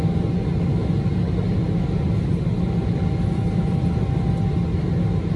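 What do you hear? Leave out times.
Airliner's jet engines at takeoff power, heard from inside the cabin beside the engine during lift-off and the initial climb.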